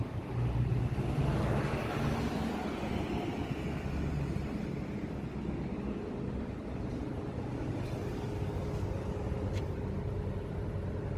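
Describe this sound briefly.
An engine running steadily.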